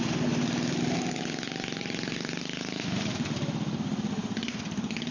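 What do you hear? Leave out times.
Two mini bikes' small gas engines racing, the pitch rising and falling over and over as the riders accelerate down the straights and back off for the turns, the sound swelling as the bikes pass close and fading as they pull away.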